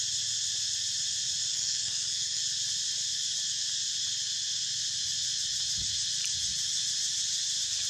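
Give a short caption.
A steady, high-pitched chorus of insects buzzing without a break.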